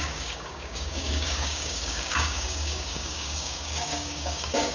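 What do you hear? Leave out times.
Creamy prawn carbonara sauce simmering in a wok while a ladle stirs it.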